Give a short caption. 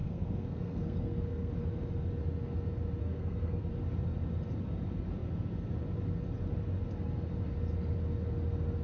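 Steady in-flight cabin noise of an Airbus A320neo with Pratt & Whitney PW1127G geared turbofans, in descent: a deep, even rumble of airflow and engines with a thin steady hum above it.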